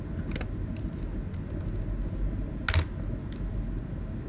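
Scattered keystrokes on a computer keyboard as a search term is typed, with one sharper click about three seconds in, over a steady low hum.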